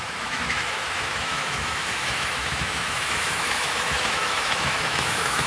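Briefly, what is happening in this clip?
HO scale model trains running on sectional track: a steady rushing hiss of metal wheels on the rails, peppered with fast fine clicking from the rail joints.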